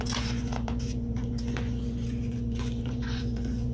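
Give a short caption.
Paper pages of a hardcover book being turned by hand: soft rustles and light flicks.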